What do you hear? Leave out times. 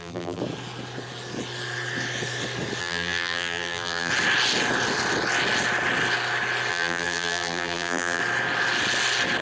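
Case IH 2388 combine harvesting soybeans: its diesel engine and threshing machinery run continuously with a steady high whine over a broad mechanical noise.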